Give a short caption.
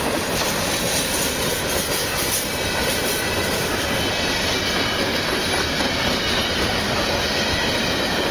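Freight cars rolling past at close range: a steady rumble of steel wheels on rail, with clicking as the wheels cross the rail joints.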